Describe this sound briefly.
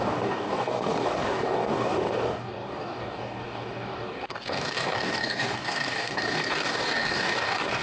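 A vehicle running as a truck backs a boat on its trailer into a shop.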